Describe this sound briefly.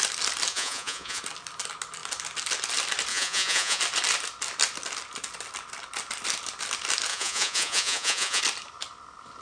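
Foil seasoning packet crinkling and rustling as it is handled and emptied over a ceramic bowl, a dense run of small clicks and scrapes.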